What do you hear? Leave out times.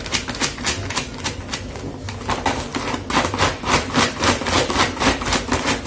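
Shopping bag crinkling and rustling in rapid crackly bursts as a Shih Tzu puppy rummages inside it.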